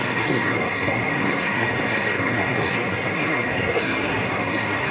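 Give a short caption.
Steady drone of rubber-moulding factory machinery, with a constant high whine above it.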